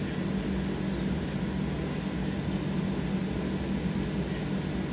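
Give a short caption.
Steady cabin noise of a Boeing 737 taxiing, its jet engines running at low power under an even low hum.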